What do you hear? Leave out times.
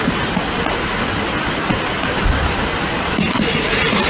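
Stylus tapping and clicking on a tablet screen during handwriting: a string of light, irregular taps, sometimes several in quick succession, over a faint steady hiss.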